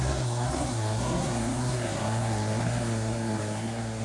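Modified New Holland tractor's diesel engine running hard under heavy load while dragging a weighted sled through soft earth. The engine note wavers up and down about twice a second, then steadies at a slightly higher pitch about two seconds in.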